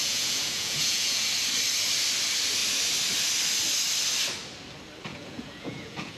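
Loud, steady hiss of steam escaping from a small steam tank locomotive, stopping suddenly about two-thirds of the way through. A few faint clicks follow.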